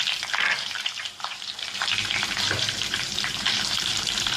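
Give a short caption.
Whole spice seeds sizzling and crackling as they hit hot oil in a clay pot: the tempering stage of a dish, with a steady hiss and many small pops.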